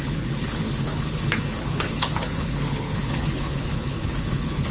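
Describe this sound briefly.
Pomfret shallow-frying in hot oil in a frying pan, giving a steady, even sizzle.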